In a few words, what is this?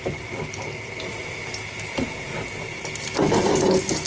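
kitchen utensils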